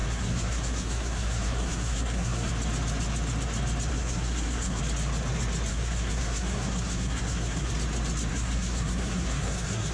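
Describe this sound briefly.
Tractor engine running steadily inside the cab while pulling a SIPMA PS 1312 Power Cut round baler baling hay.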